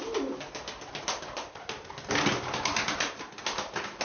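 Turkish tumbler pigeons cooing in their loft, with many short sharp clicks and taps.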